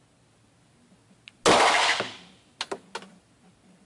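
A single shot from a SIG Sauer SP2022 9 mm pistol, ringing briefly off the walls of an indoor shooting range. Two short clicks follow about a second later.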